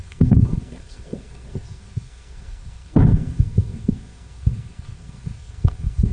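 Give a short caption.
A tabletop microphone being handled and moved.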